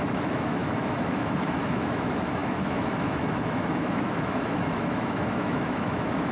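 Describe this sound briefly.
Strong blizzard wind rushing steadily and buffeting the microphone, an even low noise with no breaks.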